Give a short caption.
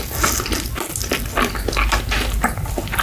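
Close-miked chewing of crunchy pizza crust: a dense, irregular run of crunches and wet mouth clicks.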